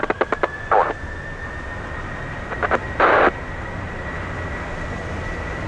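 Boeing 737 jet engines spooling up for the takeoff roll. A whine rises in pitch early on, then holds steady and high, over a low rumble that slowly grows louder. Two short bursts of air-band radio crackle come through, about half a second in and again about three seconds in.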